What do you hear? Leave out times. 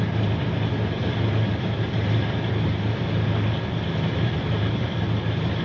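Electric anchor windlass paying out anchor chain, running steadily.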